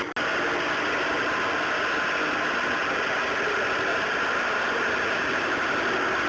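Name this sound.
vehicle engine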